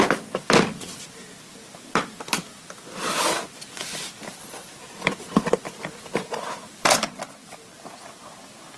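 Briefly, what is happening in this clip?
Hard plastic case of a Matchbox Auto Center pop-up playset being handled and opened.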